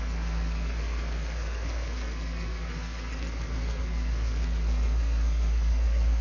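A 1982 Mercedes-Benz 500 SL's 5.0-litre V8 engine idling steadily, with a low rumble that grows louder in the second half.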